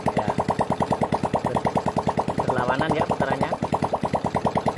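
Honda C-series single-cylinder four-stroke motorcycle engine idling steadily, its exhaust beats even at about ten to eleven a second.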